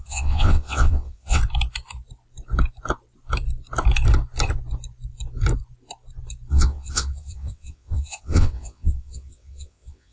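Computer mouse clicking and being handled, a scatter of short, irregular clicks, over a faint low steady hum.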